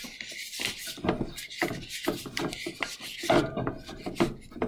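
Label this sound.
propane cylinder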